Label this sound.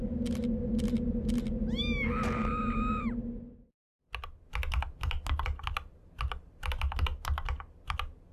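mechanical keyboard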